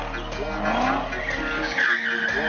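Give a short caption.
Chevrolet C7 Corvette's V8 revving while it spins donuts, its rear tyres squealing continuously.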